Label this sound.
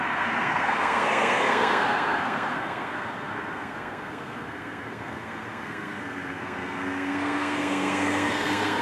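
fire truck siren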